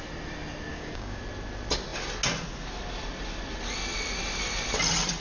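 Popiah vending machine running with a steady low hum, two sharp clunks about two seconds in, then a mechanism whirring from about four seconds with a short rattle around five seconds, as it heats and dispenses a spring roll.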